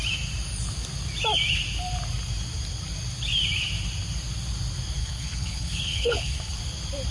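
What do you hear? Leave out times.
Outdoor ambience: a steady low rumble under a faint, steady high insect drone.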